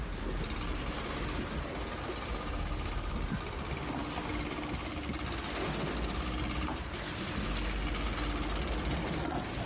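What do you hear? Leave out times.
Speedboat outboard motors running at low speed, a steady engine hum whose pitch shifts now and then, with a few short knocks and clatters.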